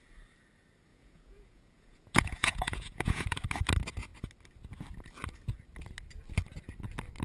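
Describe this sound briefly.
Handling noise on a helmet-mounted action camera's microphone.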